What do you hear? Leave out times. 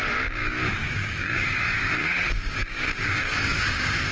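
Honda CRF450 motocross bike's single-cylinder four-stroke engine being ridden hard on a dirt track, its revs rising and falling through the gears, with louder surges under throttle and a few sharp knocks from the bike over bumps. Heard from a camera on the rider's helmet.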